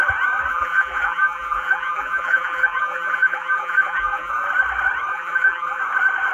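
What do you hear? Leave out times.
Several police sirens sounding at once.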